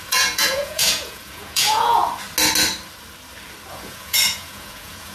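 Wooden spatula knocking against a stainless steel pot while stirring, six or seven sharp knocks in the first three seconds, then one more knock about four seconds in.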